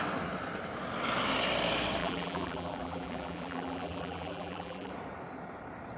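Fire brigade van driving past close by, engine and tyre noise loudest in the first two seconds, then fading to a steady, lower vehicle noise.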